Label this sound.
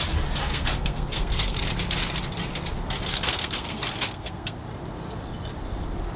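food packaging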